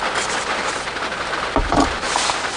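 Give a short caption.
Small objects handled on a wooden table: a few light clicks.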